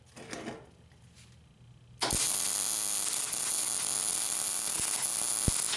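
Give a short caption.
MIG welder tack welding a nut onto a steel vise part.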